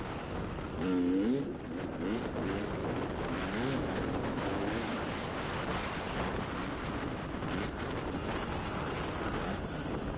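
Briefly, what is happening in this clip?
A vehicle engine running under way.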